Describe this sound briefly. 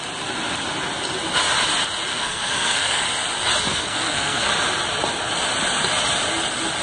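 Chopped leaves and a little water sizzling and steaming in a kadai over a wood fire: a steady hiss, with an occasional light tap of the stirring spatula.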